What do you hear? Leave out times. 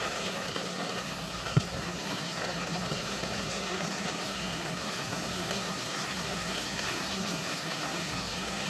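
Chicken hearts and vegetables simmering in a little liquid in a stainless steel pot, a steady bubbling crackle as the hard potatoes and carrots cook down to soften.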